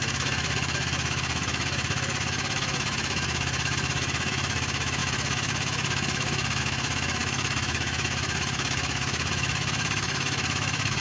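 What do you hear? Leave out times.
A small engine running steadily, an even low drone with a broad hiss over it that never changes.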